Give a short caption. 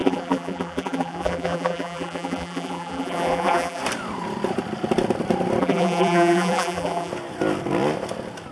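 Two-stroke trial motorcycle engine blipped in sharp throttle bursts, the pitch jumping up and falling back several times over a low running between them, as the bike climbs over rock steps.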